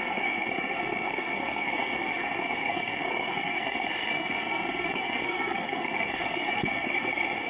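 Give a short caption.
A steady engine-like drone, holding one pitch and level.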